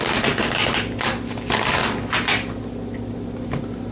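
Tarot cards being shuffled and handled on a table: a fast run of flicking clicks for about a second, then a few separate snaps and a short sliding rustle as cards are laid down.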